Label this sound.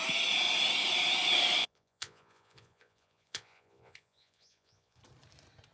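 electric motor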